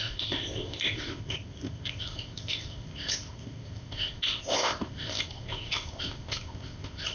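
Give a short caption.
Close-up of a person chewing and biting crisp fried food with rice: irregular crunches and wet mouth clicks.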